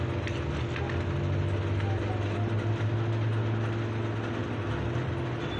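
Steady low mechanical hum, like a motor running, with a few faint clicks.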